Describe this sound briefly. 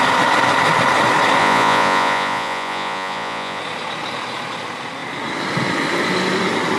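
Heavy diesel truck engine running as the crane truck manoeuvres.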